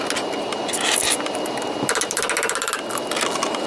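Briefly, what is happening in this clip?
Metal clicks and clinks of a hand wrench and bolts as the differential cover is unbolted from a 1969 MGB's Salisbury rear axle.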